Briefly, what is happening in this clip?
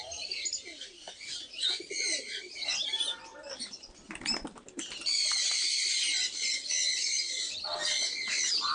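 Domestic pigeons flapping their wings as they are let out of their loft and fly off, in repeated flurries of wingbeats.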